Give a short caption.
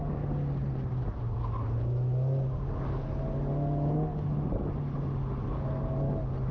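Mazda MX-5's four-cylinder engine, heard from inside the open-top cabin, revving up and falling back again and again through short bursts of acceleration, lifts and gear changes.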